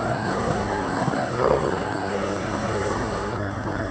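Steady, even background noise with a constant low hum.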